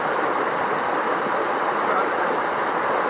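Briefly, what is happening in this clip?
River rapids rushing over rocks: a steady, unbroken rush of white water.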